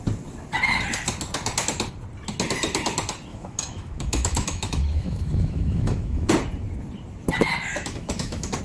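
Bursts of small clicks and knocks as fuel injectors and their fuel rail are pressed back into place by hand on a Suzuki K6A engine, with a chicken clucking twice in the background.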